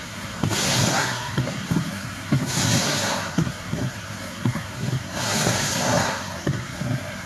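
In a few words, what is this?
steering column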